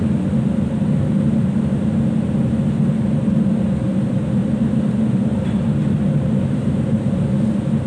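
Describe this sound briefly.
Steady low hum of a ship's machinery and ventilation, unchanging throughout, with a faint steady tone running through it.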